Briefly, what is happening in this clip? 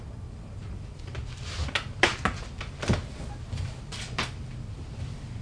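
Several sharp knocks and clicks of household handling over a low room hum.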